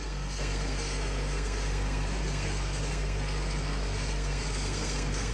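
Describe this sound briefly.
Mahindra Novo 755 DI tractor's diesel engine running steadily while driving a Shaktiman Champion rotavator through the soil, with irregular clattering over the engine noise.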